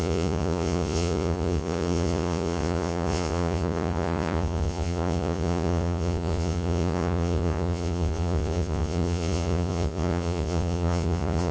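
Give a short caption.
Steady wind rushing over the microphone of a handlebar-mounted camera on a moving bicycle, with road noise from the ride underneath.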